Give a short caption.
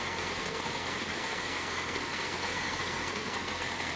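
Malwa maize thresher running steadily as cobs are tipped into its feed hopper: a constant loud mechanical din over a steady low hum.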